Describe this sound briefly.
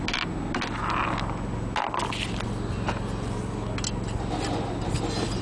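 Cast-iron hand-crank wheel of a Willcox & Gibbs sewing machine being handled and turned by hand: irregular metallic clicks, knocks and light scrapes, with a few louder knocks scattered through.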